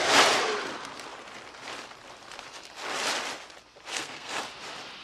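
Plastic-wrapped clothes and luggage rustling as they tumble out of a station wagon's open door: one loud rustling burst just after the start, then quieter rustles and shuffles.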